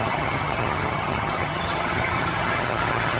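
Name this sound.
machine hum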